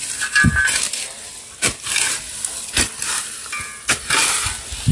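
Shovel digging into soil and grass roots: the blade scrapes and crunches through the earth, with several sharp knocks about a second apart and a couple of dull thuds.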